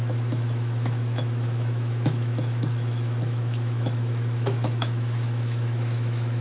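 Metal fork scraping and clinking against a ceramic plate, a scatter of small clinks through the first five seconds or so, the last one as the fork is laid down. A steady low hum runs underneath.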